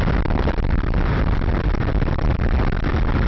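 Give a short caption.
Loud, steady wind rush over the microphone of a handlebar camera on a moving TVS Metro motorcycle, with the bike's engine and passing traffic beneath it, their pitch wavering up and down.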